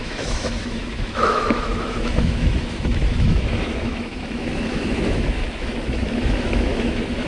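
Mountain bike riding down a dirt trail: wind rushing over the camera microphone over a steady low rumble from the tyres on the trail, with a faint low hum underneath.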